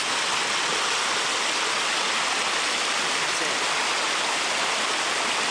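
A small stream running over rocks: a steady, even rush of water.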